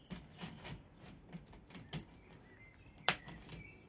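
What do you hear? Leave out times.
White plastic cross connectors of a Froli bed spring system being snapped together by hand: irregular light plastic clicks and clatter.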